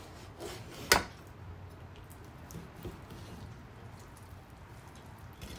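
Kitchen knife sawing and scraping through raw chicken thigh on a white plastic cutting board, the blade not cutting the skin cleanly. Soft scraping strokes with a few sharp knocks of the blade on the board, the loudest about a second in.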